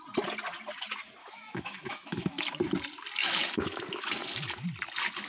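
Water sloshing and splashing in a basin holding freshly caught small fish and snails, with little knocks and splatters, stopping abruptly near the end.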